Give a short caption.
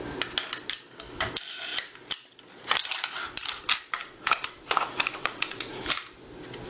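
Steel parts of a Uk vz. 59 machine gun being handled and fitted together during reassembly, giving irregular sharp metallic clicks and clacks.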